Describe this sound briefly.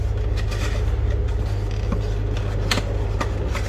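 Cardboard and paper tablet packaging being handled: scattered taps, clicks and short scrapes as the box inserts and the accessory box are lifted out, over a faint steady low hum.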